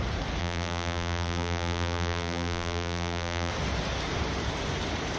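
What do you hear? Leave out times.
Steady downpour of rain falling on a wet paved street, an even, unbroken hiss.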